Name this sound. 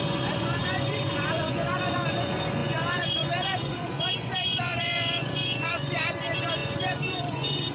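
car horn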